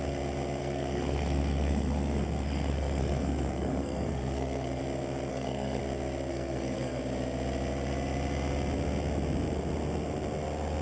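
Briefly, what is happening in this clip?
Paramotor engine and propeller running steadily in flight, a loud drone heard close up from the pilot's harness.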